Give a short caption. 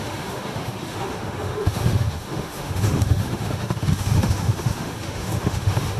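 Wind buffeting the microphone in irregular low gusts, over a steady hiss of dog-sled runners gliding across hard-packed snow.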